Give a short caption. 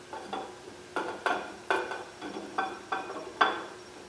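Camshaft being slid and wiggled through the cam bearings of a small-block Chevy 350 block, giving light, irregular metallic clinks and taps as the lobes and journals touch the bearings. A faint steady hum runs underneath.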